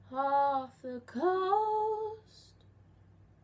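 A young woman singing a short unaccompanied phrase: a held note, a brief one, then a note that slides up and is held until about two seconds in, followed by a pause.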